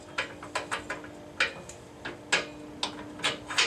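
Steel suspension parts, a lower control arm and tension control rod, being fitted by hand, knocking and clanking: about a dozen irregular sharp metal knocks.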